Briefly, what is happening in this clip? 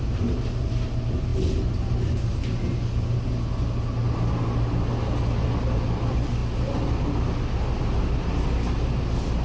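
Steady low rumble of a CPTM series 8500 electric train heard from inside the car as it runs along the line, with a faint steady tone and a few light clicks.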